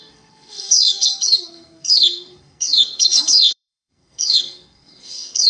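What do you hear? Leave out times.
Fledgling yellow-breasted white-eyes (kecial kuning) begging.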